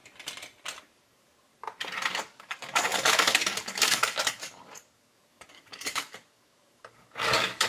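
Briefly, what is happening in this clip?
Diecast metal toy trains rolling and clattering over a plastic toy engine shed's tracks and ramp. The sound comes in about seven short rattling runs, with pauses between them.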